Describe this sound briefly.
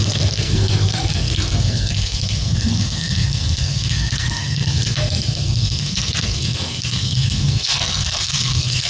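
Fried rice sizzling in a nonstick frying pan.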